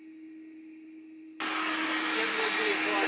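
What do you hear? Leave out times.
A vacuum sucking up honeybees, running with a steady hum.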